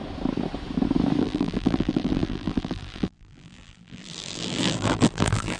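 Snowboard sliding over hard-packed snow, its scraping mixed with wind buffeting a GoPro microphone. The sound breaks off suddenly about three seconds in, then a hiss of spraying snow and scraping rises as the board skids sideways through loose snow.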